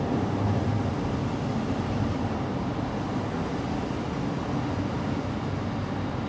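Mother cat purring close to the microphone as her kitten nestles against her: a steady low rumble.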